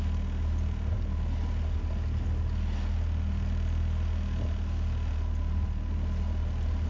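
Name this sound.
outboard motor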